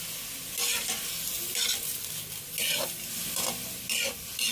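A metal spatula scrapes and stirs pieces of chicken liver and gizzard in a metal wok, in about six strokes roughly a second apart, over a low steady sizzle.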